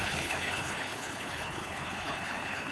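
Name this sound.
bus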